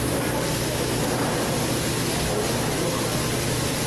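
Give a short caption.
Noodles and meat sizzling steadily on a hot flat-top griddle, an even hiss, with a murmur of voices behind it.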